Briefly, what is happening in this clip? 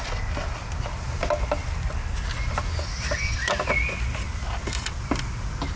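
Horn cover of a Vespa PX being worked loose by hand and pulled off the front of the scooter: a string of sharp, irregular clicks and knocks.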